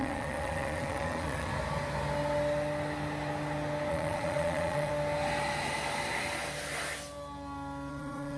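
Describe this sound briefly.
HydraMaster CDS 4.8 clutch-drive truckmount carpet-cleaning unit.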